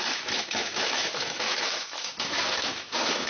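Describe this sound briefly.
A small snack bag of crushed mini Doritos crinkling and rustling as the crushed chips are shaken and poured out of it onto the casserole, a steady crackly rustle full of small crackles.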